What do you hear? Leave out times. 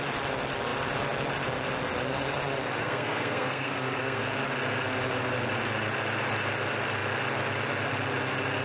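Yuneec Typhoon G quadcopter's electric motors and propellers droning steadily, heard up close from its own onboard camera.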